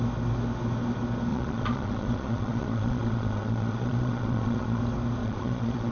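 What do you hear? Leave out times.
A steady low hum runs throughout.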